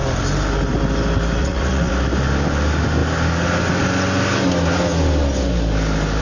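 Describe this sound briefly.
A van's engine running while driving, heard from inside the cab, its pitch slowly rising and falling as it speeds up and eases off.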